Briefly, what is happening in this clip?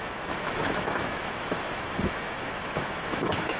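Scattered light clicks and taps of a knife, a steel ruler and small pieces of composite reed sheet being handled on a plastic cutting mat.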